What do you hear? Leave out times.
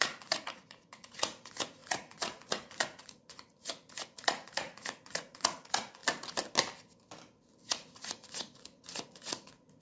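A tarot deck being shuffled by hand.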